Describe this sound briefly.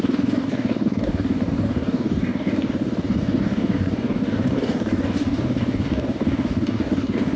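KTM 500 EXC-F dirt bike's single-cylinder four-stroke engine running at low, steady revs while ridden, with a few short throttle blips.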